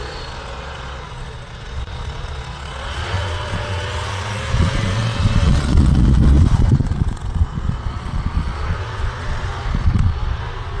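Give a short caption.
Small two-stroke engine of a backpack motorized mist blower running while it fogs insecticide over cabbage, its speed shifting up and down.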